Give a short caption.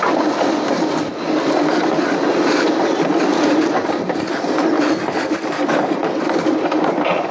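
Summer toboggan sled running along a stainless-steel trough.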